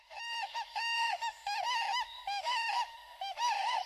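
A flock of wetland birds calling together: many short, arched calls repeated and overlapping, with no pause.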